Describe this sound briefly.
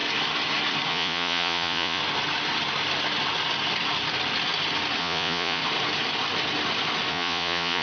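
Automatic rice washing machine running with a steady, noisy rush while wet rice pours from its stainless steel discharge pipe into a tub.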